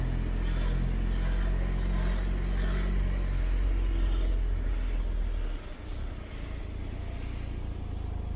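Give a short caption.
Motorcycle engine running steadily at low speed, a low hum.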